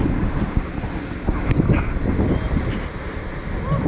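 Wind buffeting the microphone on the grain bin roof, with a few knocks of footsteps on the metal roof steps. A steady high-pitched whistle sets in about halfway through.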